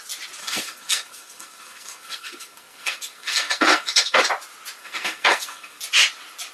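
Irregular clicks and taps of typing on a laptop keyboard, with a few louder knocks around three and a half and five seconds in.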